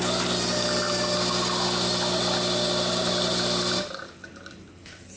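Saeco Vienna Plus espresso machine's vibratory pump running with a steady hum as it pushes hot water through the brew unit to extract an espresso shot. It cuts off suddenly about three and a half seconds in, when the shot is done.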